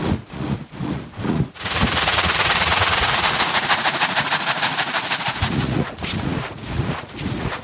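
Stiff push brush scrubbing a shampoo-foamed rug. It starts with strokes about three a second. About one and a half seconds in it becomes a dense, fast scratching rattle of bristles through the foam for about four seconds, and slower strokes return near the end.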